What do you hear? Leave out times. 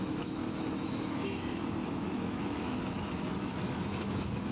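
Auto-rickshaw engine running steadily under way, heard from inside the open cabin along with road and traffic noise.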